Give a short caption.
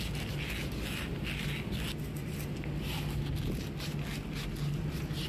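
A pad rubbed in quick repeated strokes over a metal shaft, scratchy and uneven, over a steady low hum.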